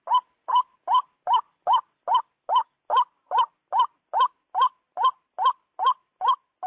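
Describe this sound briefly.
White-breasted waterhen (ruwak-ruwak) lure call.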